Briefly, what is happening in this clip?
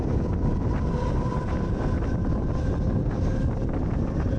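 Mumbai harbour-line local train running, with loud, steady wind noise on the microphone.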